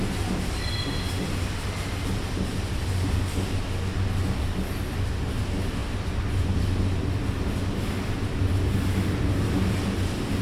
Ostrava-Mariánské Hory a Hulváky, Česká republika - Pod ten most
Under the railway bridge.